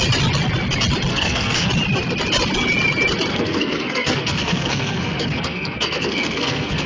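Mascletà firecrackers going off in a rapid, unbroken string, the bangs merging into a continuous rumble, with a thin whistling tone wavering over it now and then.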